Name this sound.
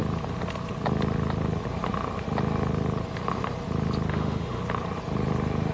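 cat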